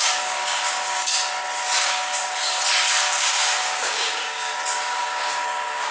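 Room tone in a pause of speech: a steady faint hum over hiss, with a few soft rustles.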